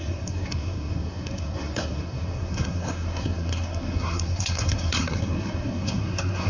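A metal spoon stirs thickening slime in a glass bowl, giving scattered clicks and taps of the spoon against the glass. The sharpest come about one and a half seconds in and around four and a half seconds in, over a steady low hum.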